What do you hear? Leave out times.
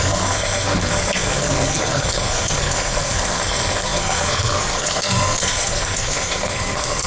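Vegetable tikkis (besan batter with cabbage and onion) sizzling steadily as they deep-fry in hot oil in a steel kadhai. A metal spatula clicks and scrapes against the pan several times.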